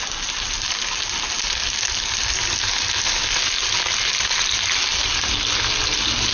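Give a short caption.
Fish fillets sizzling in hot oil in a frying pan as they are laid in one after another, with small pops of spitting oil. The sizzle grows steadily louder as more fillets go in.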